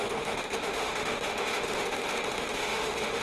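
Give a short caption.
Torrential cloudburst pelting the car's roof and windshield, heard from inside the cabin: a dense, steady, very loud clatter of countless drops that never lets up.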